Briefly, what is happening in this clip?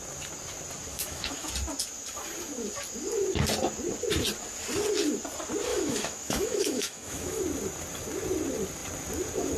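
Chickens calling: a run of low, repeated clucks.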